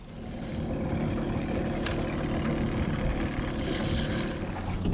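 A motorboat engine drones steadily, growing louder about half a second in. A brief hiss comes about three and a half seconds in, and a low thump near the end is the loudest sound.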